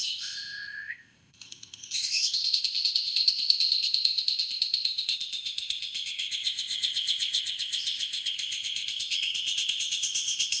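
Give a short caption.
Lovebird's ngekek: a few short chirps.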